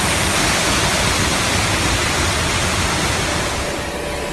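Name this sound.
traffic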